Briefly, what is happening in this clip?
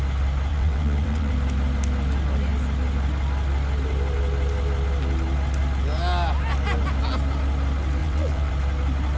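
Tow truck's engine idling steadily.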